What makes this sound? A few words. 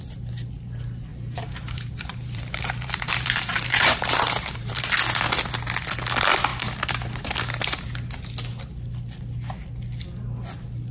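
card pack wrapper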